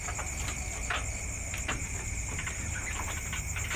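Night insects, crickets, chirring steadily in a high continuous drone, with scattered light clicks and taps over it, the sharpest about a second in.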